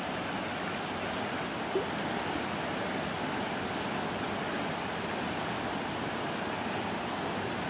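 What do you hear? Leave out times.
Fast mountain river rushing over boulders and rapids: a steady, even roar of white water with a strong current.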